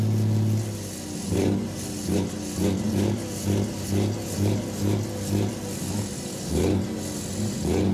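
Volvo FH truck's inline-six diesel engine held at high revs for about a second, then dropping and revved in a run of short, quick blips, about two a second.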